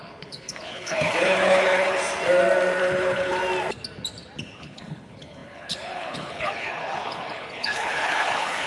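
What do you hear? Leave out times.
Basketball bouncing on a hardwood court in a large gym.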